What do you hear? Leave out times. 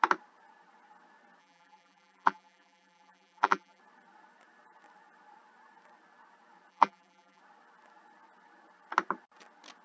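Computer mouse clicking as letter tiles are dragged and dropped on screen.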